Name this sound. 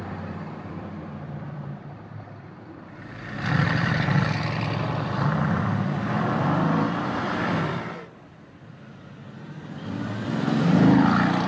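car engine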